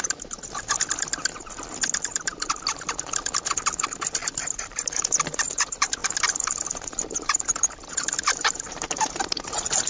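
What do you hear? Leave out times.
Bats squeaking and chattering.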